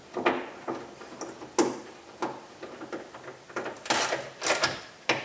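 Irregular sharp knocks and metallic clatters, about half a dozen, from hand-tool work inside the bare inner panel of a 1995 Honda Accord rear door as a screw is fitted into the window track.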